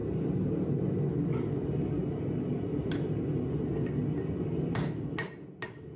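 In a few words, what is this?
hammer on anvil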